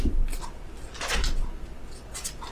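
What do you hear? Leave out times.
Thin pages of a large Bible being leafed through by hand: several short papery rustles.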